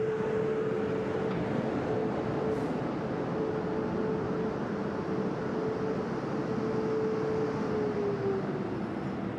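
South Western Railway electric multiple unit running slowly alongside the platform, its wheels and body giving a steady rumble. A steady electric whine sounds over it and drops in pitch and fades about seven and a half seconds in as the train slows.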